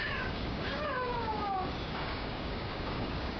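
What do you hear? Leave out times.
A pet's repeated short cries during rough play, about six in all, each one falling in pitch.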